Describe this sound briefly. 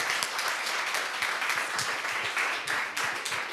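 Audience applauding.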